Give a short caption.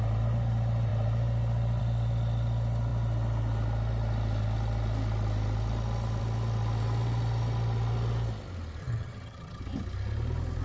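Diesel engine of heavy farm or earth-moving machinery idling steadily.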